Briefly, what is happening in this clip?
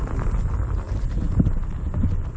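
Onewheel electric board rolling fast over a dirt forest trail: a continuous rough rumble with irregular knocks and rattles as the tyre and board go over ruts and roots.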